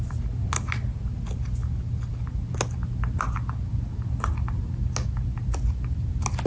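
Silicone Pop-It fidget bubbles pressed one after another with a fingertip, making faint, soft pops at an irregular pace of about two a second. This is the pretty quiet side of the unicorn-shaped Pop-It.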